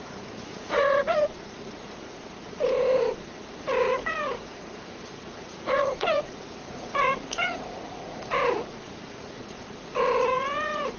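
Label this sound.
cat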